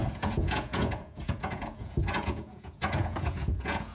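Channel-lock (tongue-and-groove) pliers gripping and turning the coupling nut of a faucet supply line, giving a run of irregular metallic clicks and knocks as the nut is tightened.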